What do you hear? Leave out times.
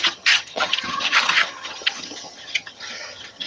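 Irregular crunching of feet and a cocker spaniel puppy's paws in fresh snow.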